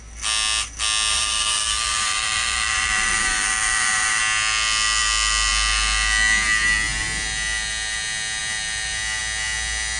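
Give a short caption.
Micky Bee "Brass" Lightning dual-coil tattoo machine buzzing at 6 volts, set with a long throw as a soft-hitting colour packer.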